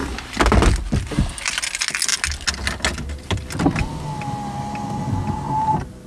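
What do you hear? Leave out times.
Clicks and rustles of handling inside a car.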